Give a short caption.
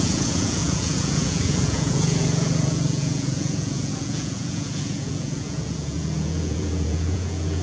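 A motor vehicle engine running, with a rushing noise over a steady low hum.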